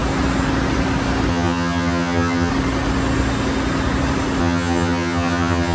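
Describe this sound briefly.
Ship's engine-room machinery running: a steady, even roar of mixed machine noise with one steady low hum held through it.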